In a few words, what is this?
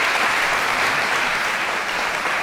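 applause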